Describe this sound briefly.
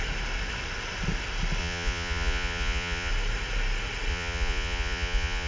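Steady, loud drone of a jump plane's engine mixed with the rush of air through the open door, heard from inside the crowded cabin.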